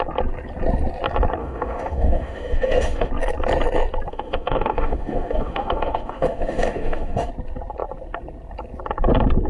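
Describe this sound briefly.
River water heard through a submerged action camera: muffled, gurgling water noise that swells and fades.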